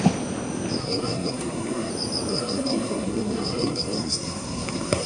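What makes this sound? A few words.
insects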